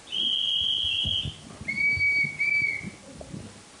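A high, steady whistling tone held for about a second, then two shorter, lower whistling tones in quick succession.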